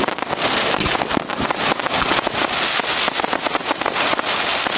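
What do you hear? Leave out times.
Aerial fireworks display in a dense barrage: a continuous stream of sharp bangs from bursting shells over a steady hiss of burning effects, with no pause.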